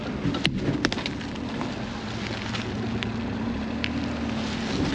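A 1997 Daihatsu 4x4 kei truck creeping along at low speed, its small engine running with a wavering hum, while the tyres crunch over dry leaves and snap twigs in a few sharp cracks.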